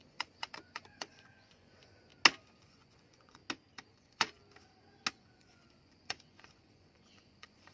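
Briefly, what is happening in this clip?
Sharp metal clicks and taps as a small steel trigger mechanism is handled and fitted into the groove of a wooden spear-gun stock, with a thin metal rod in hand.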